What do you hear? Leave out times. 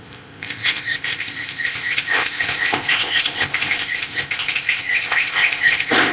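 Rapid close-up scratching and tapping of a makeup tool worked over the face.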